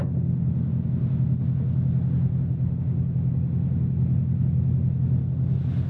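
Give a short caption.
Boat engine running steadily under way, a loud low drone, with water rushing past the hull and a few brief splashes.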